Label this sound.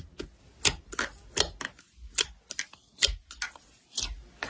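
slime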